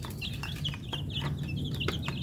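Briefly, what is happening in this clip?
A flock of young chickens peeping continuously: many short, high cheeps overlapping without pause.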